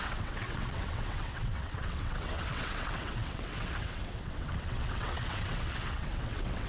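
Wind buffeting the microphone: a loud, steady low rumble with hiss over it.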